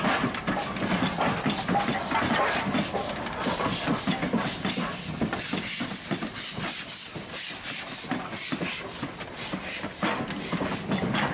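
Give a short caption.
Steam locomotives rolling slowly past on the track, their wheels clicking steadily over the rails.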